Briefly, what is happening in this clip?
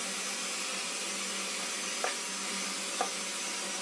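Steady rushing air noise of a running motor with a low hum, over which come about a dozen sharp, scattered clicks of grooming scissors and a comb being worked through a rabbit's coat.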